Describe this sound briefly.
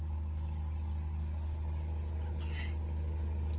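An engine idling with a steady low hum.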